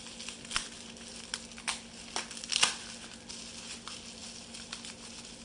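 Bubble wrap crinkling as it is handled and pulled off a wrapped object, with scattered sharp crackles; the loudest comes a little under three seconds in.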